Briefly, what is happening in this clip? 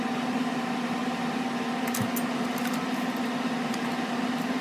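A steady machine hum with scattered light clicks and plastic crinkles from polypropylene grow bags being handled and pressed in a hand-press impulse sealer.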